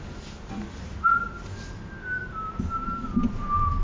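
A person whistling a soft, short tune, starting about a second in, that wanders up and down and drifts lower in pitch. Faint shuffling and a small knock of movement lie under it.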